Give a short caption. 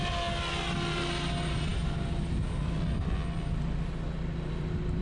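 Electric RC helicopter (OMPHOBBY M4 Max) in flight: a steady whine from the motor and spinning rotors over a low rumble.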